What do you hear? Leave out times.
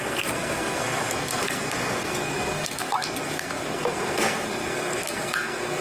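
Eggs being cracked one after another into a large stainless steel bowl.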